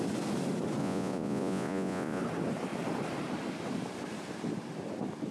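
Big ocean surf: a breaking wave's rushing wash up the sand, slowly fading, with wind buffeting the microphone.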